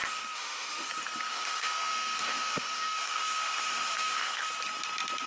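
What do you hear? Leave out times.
Wooden spatula clicking and scraping against a frying pan while minced beef and peppers are stir-fried, over a steady high-pitched whine from an induction cooktop.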